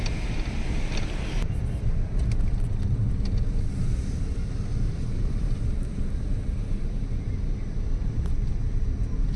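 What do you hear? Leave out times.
Steady low road and engine rumble of a car at speed, heard from inside the cabin.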